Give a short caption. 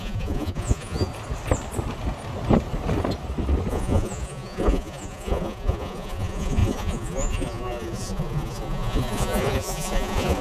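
A car driving on a road, its engine and road noise running steadily and rising and falling.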